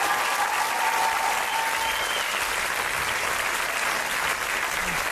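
Theatre audience applauding steadily, with a drawn-out cheer over the first two seconds.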